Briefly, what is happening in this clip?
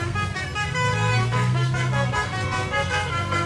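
Bus telolet basuri multi-tone air horn, sounded through twelve roof-mounted trumpets, playing a long run of quickly changing notes in a tune.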